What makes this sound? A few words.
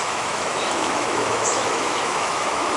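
cardinal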